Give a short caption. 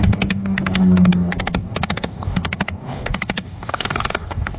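Aerosol can of penetrating oil rattling in quick bursts of clicks as it is shaken, with a couple of short sprays hissing in between, aimed at a rust-seized piston.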